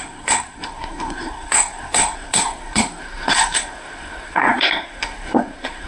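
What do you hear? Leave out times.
Hammer blows on a metal rod driving the copper windings out through the slots of a large electric-motor stator.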